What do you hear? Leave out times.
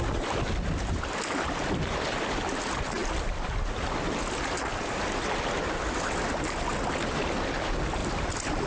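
River current rushing and splashing past a moving canoe, a steady wash of water noise with wind buffeting the microphone.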